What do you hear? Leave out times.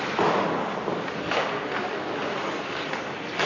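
Ice hockey play on a rink: skate blades scraping and carving on the ice, with several sharp knocks of sticks and puck against each other and the boards over a steady hiss.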